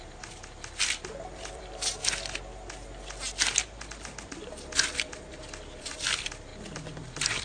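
Sticky homemade cold porcelain dough of cornstarch and white glue, gone slime-like, squeezed and pulled apart by hand. It gives soft squelches and sticky pops at an uneven pace, one or two a second.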